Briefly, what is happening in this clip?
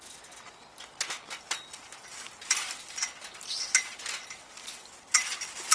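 Chain-link fence rattling and clinking with scattered sharp knocks as people climb over it.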